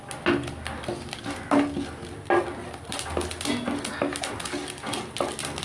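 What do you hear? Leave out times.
Wooden spatula stirring whole spices (cumin seeds, cardamom, cinnamon) as they fry in oil in a metal kadai, with faint sizzling and several sharp knocks of the spatula against the pan that ring briefly.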